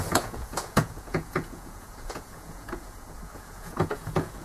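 Light, irregular clicks and taps of tweezers and small tools handled on a wooden table, about a dozen in all.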